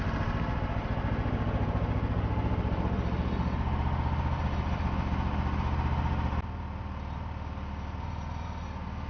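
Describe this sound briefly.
Petrol engine of a Frontier OS27 bandsaw mill running loudly.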